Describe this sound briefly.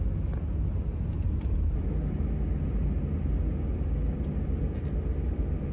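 Steady low road and engine rumble inside a moving car's cabin.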